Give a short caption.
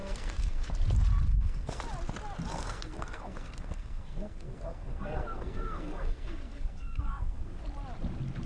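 A dog whining in short, high, rising-and-falling whimpers, in clusters.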